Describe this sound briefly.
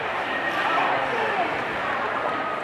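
Echoing indoor arena ambience: a steady hiss with a faint murmur of distant voices.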